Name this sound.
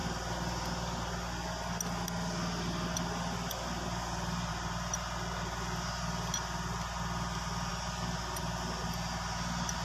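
engine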